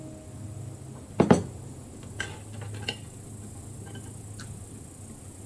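A heavy glass beer mug set down on a table with a loud double knock, followed by a few light clicks of chopsticks against dishes.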